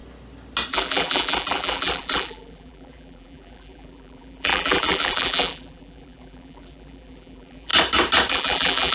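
Metal spoon tapped rapidly against a ceramic plate to knock off scooped sweet potato. It comes in three bursts of quick, even clicks, about eight a second, each lasting a second or so.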